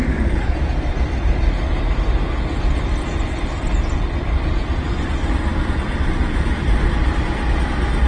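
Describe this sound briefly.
Self-built 1:8 scale RC John Deere 9560R tractor running as it pushes sand with its front blade: a steady whine from its drive motors and hydraulics that drifts slightly in pitch, over a constant low rumble.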